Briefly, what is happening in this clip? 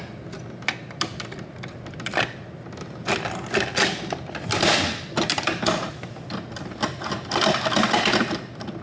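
Hard plastic clicking and clattering as a Bruder toy garbage truck's bin lift is worked by hand, gripping and tipping small plastic wheelie bins. The clicks come irregularly.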